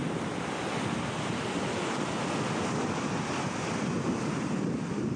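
Ocean surf washing and breaking over a rocky reef, a steady churning wash, with wind buffeting the microphone.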